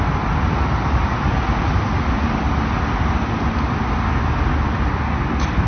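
Steady background noise of road traffic, with a faint click near the end.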